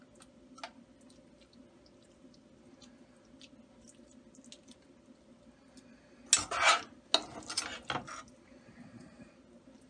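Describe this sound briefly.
Hands stuffing a raw whole chicken held in a metal pot: short bursts of scraping, rustling and knocks against the pot come in about six clusters.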